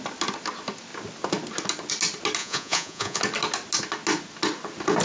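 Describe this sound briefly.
Irregular light clicks and taps of a metal crochet hook against the plastic pegs of a Rainbow Loom as rubber bands are pushed back and lifted onto the next peg.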